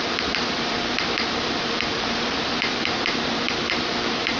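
Buttons on a Smok Alien box mod clicking about a dozen times, sharp and short, mostly in quick pairs, as its settings menu is scrolled through.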